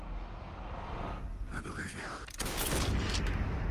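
A loud cinematic boom hit about two and a half seconds in, ringing out into a low rumble.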